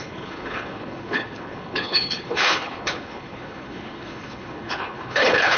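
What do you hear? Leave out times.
Irregular metallic clanks and knocks.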